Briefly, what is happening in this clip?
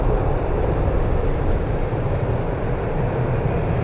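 Road traffic on a town street: a steady rumble of vehicles.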